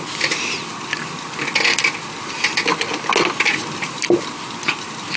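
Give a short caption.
Pen scratching across paper in short strokes, with scattered sharp clicks and knocks.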